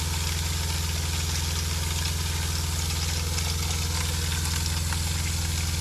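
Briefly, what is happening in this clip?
A travel trailer's fresh-water pump running continuously with a steady low hum while an open bathroom faucet draws water, the stream splashing into the sink basin. The pump keeps running because the tap is open, flushing bleach sanitizing solution through the water lines.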